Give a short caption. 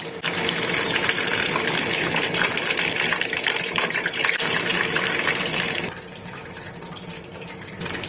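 Battered chicken thigh pieces deep-frying in hot oil, a steady sizzling and bubbling.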